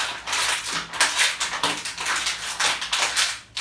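Plastic cup being crushed and crumpled in the hands: a dense run of irregular crackles and crinkles, with a brief pause a little before the end.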